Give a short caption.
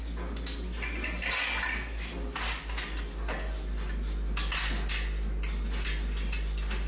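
Steel bolts, washers and spanners clinking and clanking against the steel tube frame of a go-kart chassis as it is bolted together by hand.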